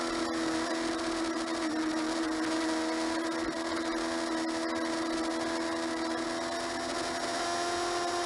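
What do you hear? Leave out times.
Motorcycle engine running at high revs while riding.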